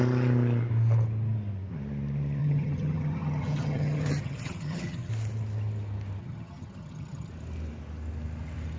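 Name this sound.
race car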